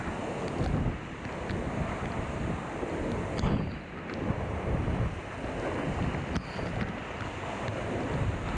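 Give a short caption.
Waterfall at very close range: a loud, steady rush of falling water, with spray hitting the camera in the flow.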